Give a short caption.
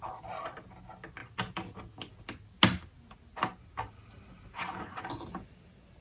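Small plastic building bricks clicking and clattering on a desk as pieces are picked out and fitted together.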